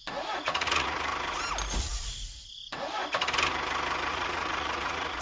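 Tractor engine sound running in two near-identical stretches, cutting out briefly about two and a half seconds in. Each stretch ends with a low thud and a short tone that sweeps up and back down.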